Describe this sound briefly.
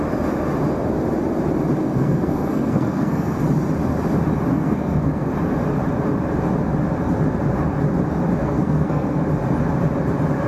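Moscow metro train heard from inside the car, running through a tunnel with a loud, steady rumble of wheels and running gear.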